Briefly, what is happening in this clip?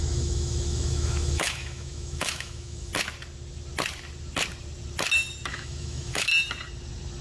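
Jag Arms GMX1B Hi-Capa green-gas blowback airsoft pistol firing a string of shots, each a sharp crack with the slide cycling.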